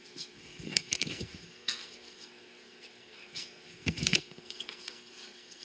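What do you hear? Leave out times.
Scattered metal clinks and rattles from a kerosene heater's sheet-metal parts as its wing nuts are tightened by hand.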